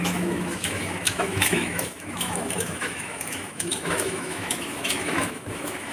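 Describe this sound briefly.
Two people eating biryani with their hands: chewing and lip-smacking mouth noises, with many small wet clicks, and fingers mixing rice on clay plates.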